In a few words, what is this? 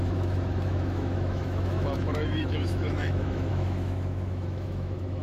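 car interior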